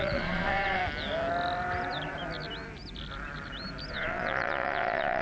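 Three long, wavering animal calls, one at the start, one about a second in and one near the end, with quick high chirps running through the middle and end.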